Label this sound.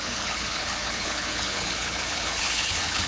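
car engine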